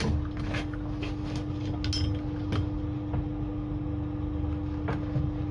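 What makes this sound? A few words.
welder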